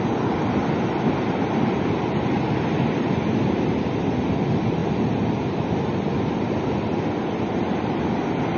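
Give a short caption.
Ocean surf breaking on a sandy shore.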